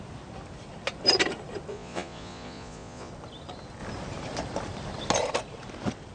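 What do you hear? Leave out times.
Metal clinks and rattles of hurricane lanterns being handled.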